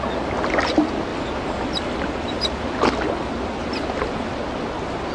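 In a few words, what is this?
otter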